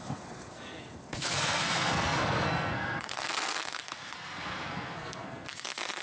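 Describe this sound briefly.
Aerial fireworks shells bursting overhead.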